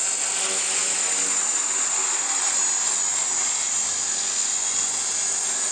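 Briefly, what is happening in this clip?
450-size radio-controlled model helicopter flying, its motor and rotor head giving a steady high-pitched whine.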